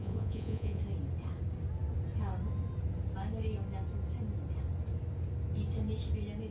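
Interior of a natural-gas city bus under way: steady low engine and road rumble, with voices now and then over it.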